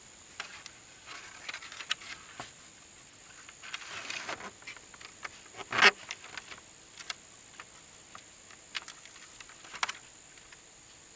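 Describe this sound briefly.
Bamboo poles and thin tying strips being handled as crossings of a bamboo trellis are lashed by hand: scattered light clicks, taps and rustles.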